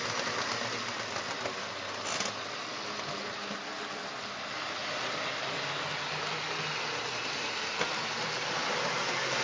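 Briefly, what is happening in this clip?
Bachmann HO-scale model trains running around the track.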